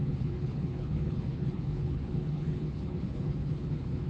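Steady cabin noise inside an Airbus A320 holding on the taxiway before takeoff: an even low hum of the engines at idle and the cabin air, with a few constant low tones and no change in pitch.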